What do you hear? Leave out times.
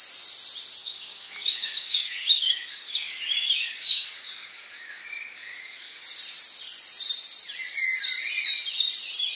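Birds chirping and twittering in scattered bursts over a steady high-pitched hiss.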